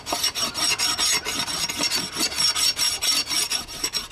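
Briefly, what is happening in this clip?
A broad-bladed knife scraping the green outer skin off a fresh bamboo pole in quick, repeated rasping strokes.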